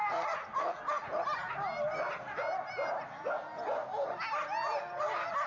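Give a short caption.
A pack of harnessed sled dogs barking all at once, a continuous overlapping din of short calls with no break.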